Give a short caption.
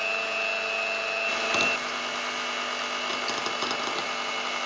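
Electric hand mixer whisking egg whites in a glass bowl. The motor spins up to a steady whine with scattered clicks of the beaters knocking the glass.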